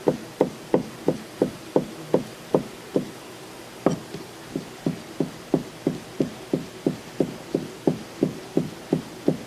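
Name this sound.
knife chopping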